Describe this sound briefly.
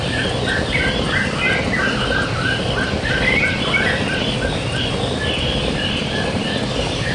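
Birds chirping and singing in short repeated phrases over a steady background noise.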